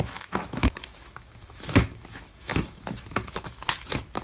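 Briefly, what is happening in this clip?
Thick slime being squeezed, pulled and stretched by hand, giving irregular crinkly crackles and sharp sticky pops.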